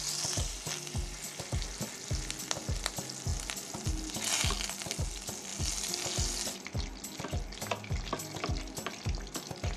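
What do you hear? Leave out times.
Butter sizzling and foaming in a stainless steel frying pan, stirred and scraped with a wooden spatula; later, chopped onions frying in the hot butter.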